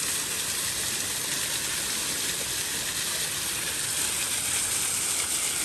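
Steady rushing hiss of a waterfall pouring down a cliff, even and unbroken.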